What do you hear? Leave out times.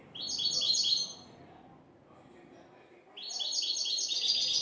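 European goldfinch singing.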